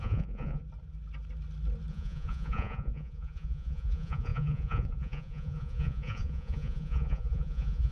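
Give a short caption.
A fishing boat's engine running under a steady hiss and splash of water from its deck sprayers, with irregular thumps and slaps as hooked tuna are swung aboard and land on the deck.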